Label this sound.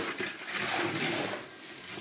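shovel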